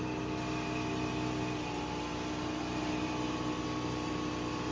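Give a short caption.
Old log skidder's engine running steadily, heard from the operator's cab.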